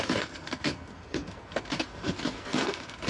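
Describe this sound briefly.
Footsteps pushing through dense undergrowth and debris, with irregular rustling, crackling and snapping of plants and litter underfoot.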